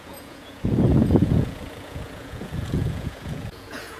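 Wind buffeting the microphone in two gusts of low rumble, the first starting suddenly about a second in and the louder, a weaker one near the end.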